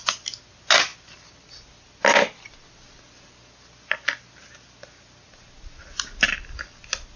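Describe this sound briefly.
Washi tape being handled and peeled off its paper card and laid on a planner page: a few short crinkling, crackling noises.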